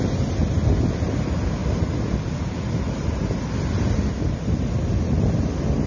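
Surf washing onto the beach, with wind buffeting the microphone in a steady low rumble that rises and falls in gusts.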